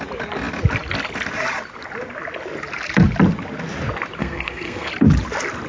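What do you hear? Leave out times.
Kayak paddling.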